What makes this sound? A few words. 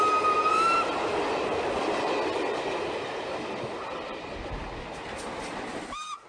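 steam train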